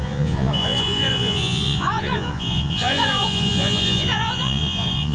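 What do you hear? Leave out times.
Idling motorcycle and vehicle engines in stalled street traffic under many overlapping voices.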